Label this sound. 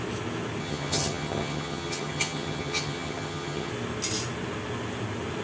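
kitchen utensils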